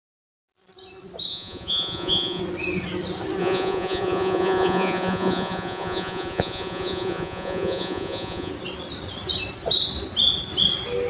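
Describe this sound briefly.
Insects buzzing, a steady drone that wavers in pitch, with small birds twittering high above it.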